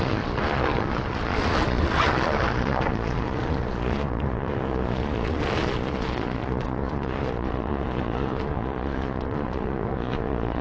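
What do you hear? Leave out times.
Wind buffeting the microphone throughout.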